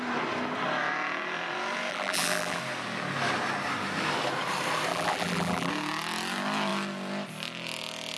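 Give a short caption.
Rally cars passing one after another at full throttle: a Subaru Impreza, a BMW 3 Series coupe and a Toyota GR Yaris. Each engine revs up and drops back repeatedly through gear changes.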